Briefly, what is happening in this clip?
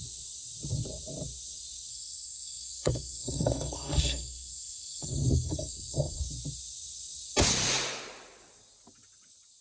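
A steady high insect drone, like cicadas or crickets.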